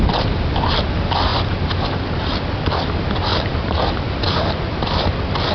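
Crioulo horse cantering on loose sand: soft, rhythmic hoof and breathing sounds repeating about twice a second, fading near the end.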